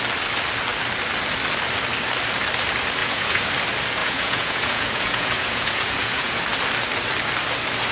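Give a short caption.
Steady rain falling, an even hiss with no single drops or other sounds standing out.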